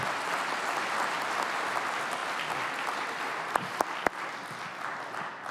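An auditorium audience applauding, steady at first and then dying away over the last second or two. A few sharper claps stand out about four seconds in.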